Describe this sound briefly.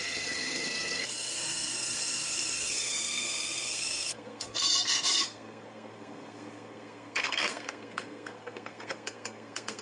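Cordless drill boring through aluminium angle.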